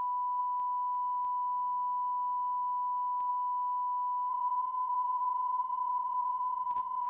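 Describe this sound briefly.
Steady 1 kHz line-up tone played with SMPTE colour bars at the head of a videotape: one loud, unbroken pure tone at constant level.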